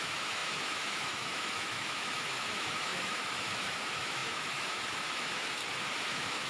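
Heavy downpour of rain mixed with hail, driven by strong wind: a loud, steady rush of noise.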